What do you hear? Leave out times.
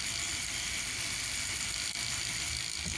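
Flex-shaft rotary tool spinning a pink silicone polishing wheel against sterling silver wire, grinding out tool marks: a steady hiss over a low hum, with scattered short ticks as the wheel catches the wire.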